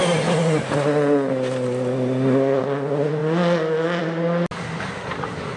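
Citroën C3 Rally2 rally car's turbocharged four-cylinder engine held at high revs through a corner, the pitch dropping about half a second in, holding, then climbing again. The engine cuts off abruptly just before four and a half seconds in, leaving a quieter, rougher noise.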